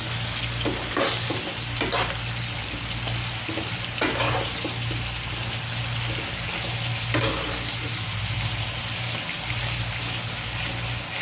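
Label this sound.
frying pan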